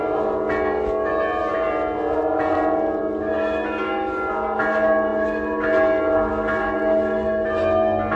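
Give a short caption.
Church bells ringing: many bells struck in quick, overlapping succession, their tones sounding together continuously.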